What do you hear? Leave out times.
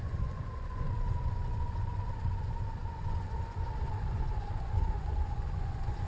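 Microlight trike's engine and pusher propeller running with a heavy low rumble as the trike rolls over grass.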